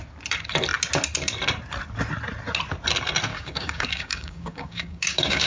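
Irregular plastic clicking and rattling from Beyblade Burst tops and launchers being handled, with a louder burst of noise near the end.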